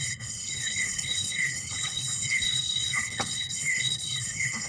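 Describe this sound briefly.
Tropical plantation ambience: a steady high insect drone.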